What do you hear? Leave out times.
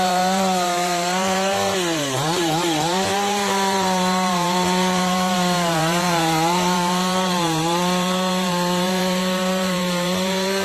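Two-stroke chainsaw running at high revs while cutting through a fallen tree.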